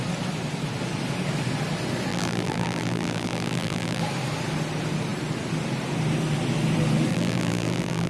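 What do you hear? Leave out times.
Steady hiss of rain and water on a flooded street, with the low hum of motorbikes and motor rickshaws running as they drive through the water.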